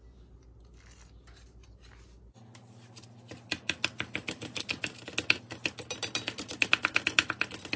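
Metal spatula chopping and scoring a block of raw ground chicken in a cast iron skillet: a quick run of tapping clicks on the pan, several a second. It starts about two and a half seconds in and grows louder.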